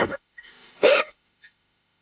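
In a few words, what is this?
human breath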